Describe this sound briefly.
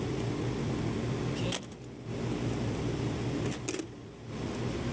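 Air-cooled chiller's condenser fans running with a steady hum.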